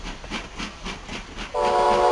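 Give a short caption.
Locomotive air horn sounding a multi-note chord.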